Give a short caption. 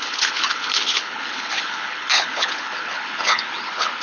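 Close-up eating sounds.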